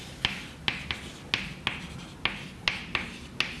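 Chalk writing on a blackboard: about ten sharp taps as the chalk strikes the board, a couple a second, with faint scratching between the strokes.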